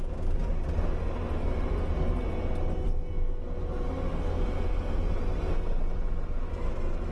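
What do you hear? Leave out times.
Kubota SVL75-2 compact track loader's diesel engine running hard under load, driving a hydraulic Bobcat Brush Cat rotary cutter through dry grass, heard from inside the cab. A loud, steady drone with a constant hum.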